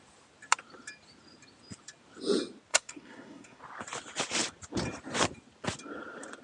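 Boots scuffing and crunching on a dirt and gravel trail, a cluster of steps between about four and six seconds in, with a short grunt-like breath about two and a half seconds in and a few small clicks.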